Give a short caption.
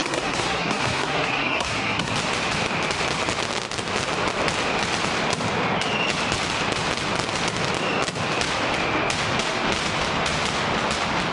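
Mascletà: masclets (ground firecrackers) going off in a dense, unbroken crackle of rapid bangs, with a high whistling that wavers above it at times.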